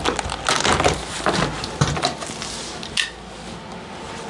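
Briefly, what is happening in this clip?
Cardboard shipping box being opened by hand.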